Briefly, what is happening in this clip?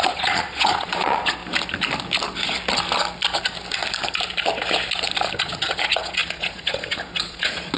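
Mini pig eating a blended mash of crackers, vegetables and milk from a bowl, a steady stream of short smacking and slurping clicks.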